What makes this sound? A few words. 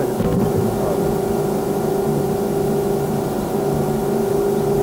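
hum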